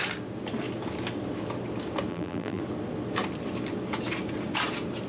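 Exhaust hangers and clamps being handled: scattered light clicks and knocks, with a sharper one just after the start and another about five seconds in, over a steady low hum.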